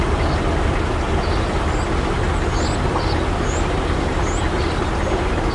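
Outdoor ambience: a steady low background rumble with small birds chirping faintly, short high chirps every second or so.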